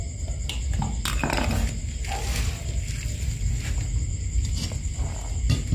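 Scattered knocks and scrapes from handling a rubber air hose and a refrigeration compressor on a concrete floor, over a steady faint high-pitched whine.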